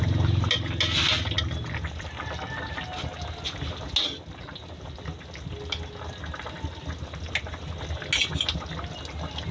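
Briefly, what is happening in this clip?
Tomato-sauce stew simmering and bubbling in a steel wok over a wood fire.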